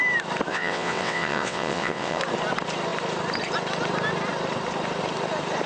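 A crowd of runners' footsteps patter on asphalt over the steady hum of a motorbike engine, with voices and high chirping calls on top.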